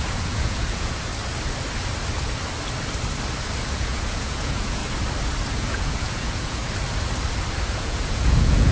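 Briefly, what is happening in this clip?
Steady rainfall, an even hiss without a break.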